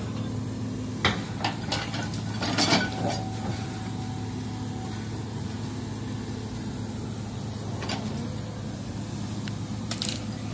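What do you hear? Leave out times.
Crawler excavator's diesel engine running steadily while the bucket digs into soil and brush. About ten sharp knocks and clanks from the bucket and arm are scattered through it.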